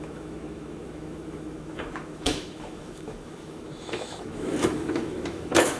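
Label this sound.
drawer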